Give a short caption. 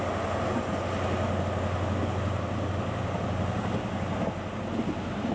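Great Western Railway HST short set with Class 43 power cars, MTU diesel engines, running steadily as the train passes close and moves away, with faint wheel squeal on the curving track.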